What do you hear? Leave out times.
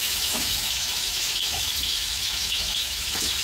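Meat-and-cabbage cutlets frying in a pan.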